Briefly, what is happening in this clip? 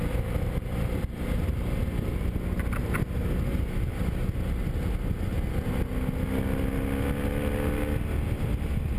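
Motorcycle engine running while under way, under heavy wind and road noise.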